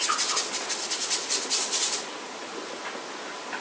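Paintbrush scrubbed quickly back and forth over an oil-painted canvas, oiling out the surface with medium to bring sunk-in colours back; the rapid strokes stop about two seconds in.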